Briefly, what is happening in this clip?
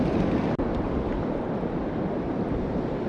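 Steady rush of a fast, shallow river current flowing over a stony bed, heard close to the water.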